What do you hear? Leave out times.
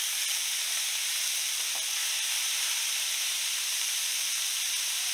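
Raw ground beef sizzling steadily in a hot frying pan, just added to the pan.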